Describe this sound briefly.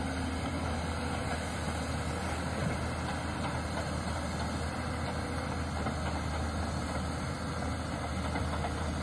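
Diesel engine of a Volvo EC210 amphibious excavator running steadily with a constant low hum while the machine works, its pitch unchanging.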